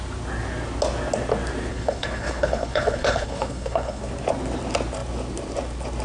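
Screwdriver driving the screws of the plastic weather cover on the scooter's wiring box: faint, irregular small clicks and ticks of the screws and tool, bunched between about one and five seconds in.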